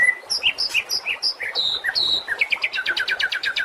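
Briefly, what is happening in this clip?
White-rumped shama (murai batu) singing: a varied run of short whistled notes and quick rising slurs.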